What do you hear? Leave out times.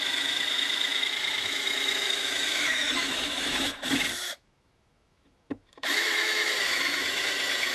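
Black & Decker EGBL108 cordless drill boring holes in a wooden plank with a large wood bit: a few clicks.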